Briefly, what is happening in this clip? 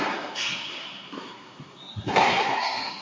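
Squash rallies.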